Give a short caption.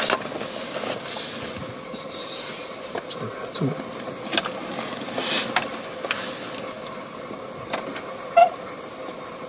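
Vultures squabbling at a carcass: scattered short, harsh noisy bursts.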